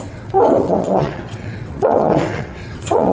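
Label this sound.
dog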